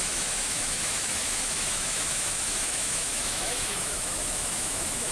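A large waterfall's water falling, a steady, even rushing noise with no breaks.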